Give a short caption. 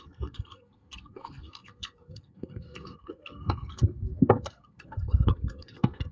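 Two people eating chicken curry and rice with their hands: chewing, with many short clicks throughout.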